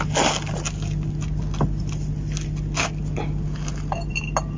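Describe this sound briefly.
Hen's eggs being picked up from wood-shaving litter and set down on a ceramic plate: scattered light clinks of eggshell on china and crunching rustles of the shavings, over a low steady hum.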